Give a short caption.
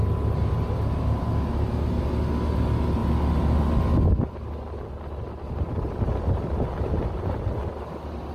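2000 Ruud Achiever 3-ton air-conditioner condensing unit running, its Copeland scroll compressor and condenser fan giving a steady hum.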